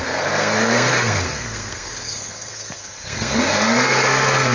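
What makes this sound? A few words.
car engine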